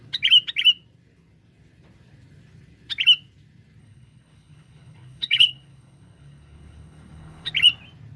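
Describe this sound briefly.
Sooty-headed bulbul (kutilang) calls.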